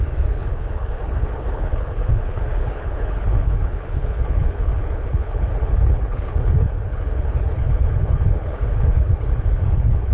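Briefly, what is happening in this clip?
Wind buffeting the microphone and wheels rolling over asphalt while riding, with a faint steady hum and scattered small ticks.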